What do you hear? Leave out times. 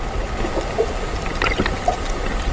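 Underwater ambience on a coral reef, heard through a submerged camera.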